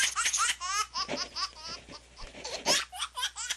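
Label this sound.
baby laughter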